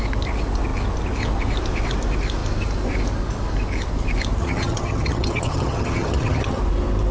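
Cat chewing a blade of grass up close: irregular small crunching clicks, two or three a second, over a steady low rumble.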